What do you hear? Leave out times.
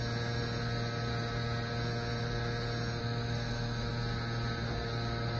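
Steady low electrical hum with a few faint higher tones, unchanging throughout.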